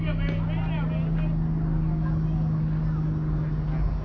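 A steady, low engine hum, with voices calling out across the field in the first second and a half.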